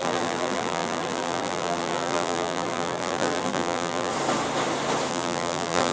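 Steady murmur of a large crowd in an open square, with a constant low hum underneath.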